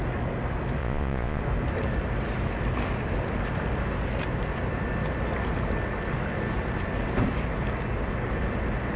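Steady low rumble of ship engines running, with a faint steady whine above it and a few light clicks.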